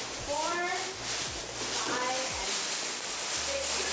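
Indistinct speech: voices talking nearby, with no other sound standing out.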